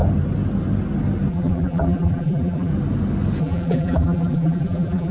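Cleaver slicing through soft tofu and tapping the wooden chopping board: two sharp taps about two seconds apart, then two fainter knocks about three and a half seconds in, over a low steady hum.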